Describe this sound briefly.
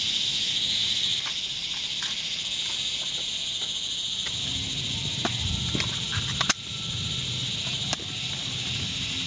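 Insects droning in a loud, steady, high-pitched buzz, with scattered light clicks and knocks from a small folding metal camp stove being handled.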